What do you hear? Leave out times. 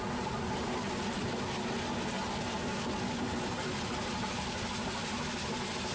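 Narrow-gauge train running on the Ffestiniog Railway, heard from the carriage right behind the steam locomotive: a steady rumble and rattle of wheels on rail.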